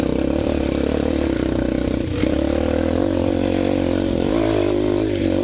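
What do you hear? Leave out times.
A 2003 Yamaha TT-R125LE dirt bike's single-cylinder four-stroke engine running under constantly varying throttle on a rough trail, its pitch rising and falling as the rider rolls on and off.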